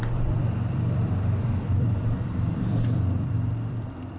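Low rumble of a car on the road, steady and then fading away about four seconds in.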